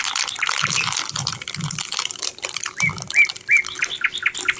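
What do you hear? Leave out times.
Plastic snack wrappers crinkling as fingers handle and turn the packets: a stream of small crackles with short pauses between handlings.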